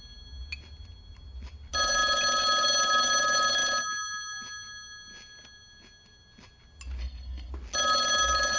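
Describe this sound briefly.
Desk telephone ringing.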